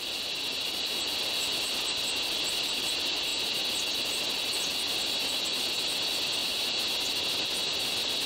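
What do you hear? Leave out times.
Steady chorus of insects.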